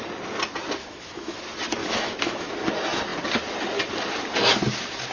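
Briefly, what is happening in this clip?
Cardboard box being handled and its lid pulled off: soft scrapes, rustles and small taps of cardboard.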